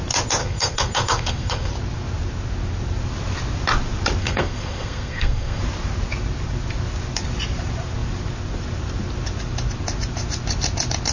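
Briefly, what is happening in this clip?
Makeup handled over glass dishes: a small metal spatula scraping and crumbling blush powder out of its compact, with plastic makeup tubes and caps clicking.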